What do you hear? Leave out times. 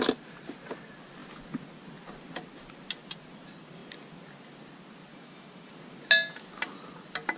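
Metal hand tools clinking: a socket and extension being handled and fitted onto the lower-unit bolts of an outboard.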